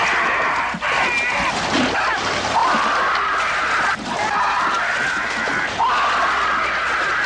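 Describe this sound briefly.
Film soundtrack: a man screaming in agony in a string of long, drawn-out cries as a great white shark's jaws clamp on him, over water splashing and sloshing on a boat deck.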